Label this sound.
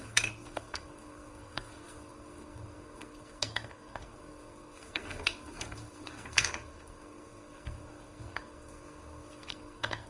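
hand tools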